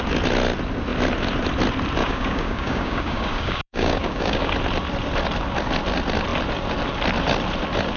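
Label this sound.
wind noise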